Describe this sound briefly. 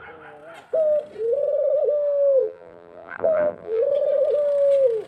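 Male ringneck (Barbary) dove cooing over and over.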